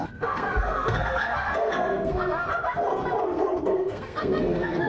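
A dog howling in long, wavering cries, with a person laughing.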